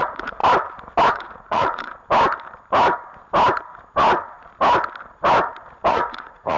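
A dog barking loud and close, about a dozen short barks in an even, steady rhythm, a little under two a second.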